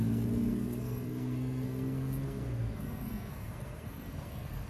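A motor vehicle's engine running close by as it passes, its note falling slightly and fading out about two and a half seconds in. It leaves a steady low street-traffic rumble.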